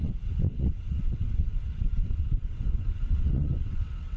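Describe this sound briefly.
Heavy wind rumble buffeting the microphone of a bicycle rider's camera, rising and falling in gusts.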